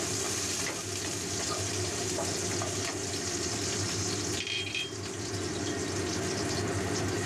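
Sliced garlic frying in hot oil in a stainless steel wok: a steady sizzle.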